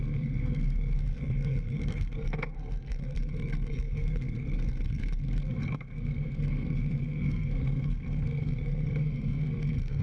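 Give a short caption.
Mountain bike's front tyre rolling fast over a leaf-covered dirt trail, a loud steady rumble and hum picked up close by a fork-mounted camera.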